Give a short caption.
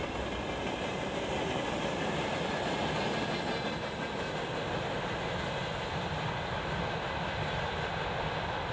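A long freight train's wagons (open wagons, flatcars and tank cars) rolling past at about 60 km/h: a steady loud rumble and clatter of steel wheels on the rails.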